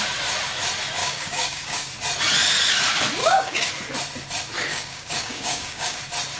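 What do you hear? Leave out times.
Cordless drill boring holes through thick plastic pipe, the bit chattering and grinding through the wall.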